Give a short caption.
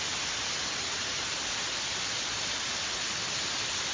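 Wachirathan Waterfall pouring down its rock face: a loud, steady rush of falling water with no let-up.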